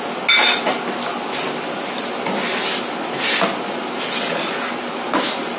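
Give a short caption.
Spatula scraping and knocking around a frying pan while stirring a thin curry gravy, in scattered short clicks and scrapes.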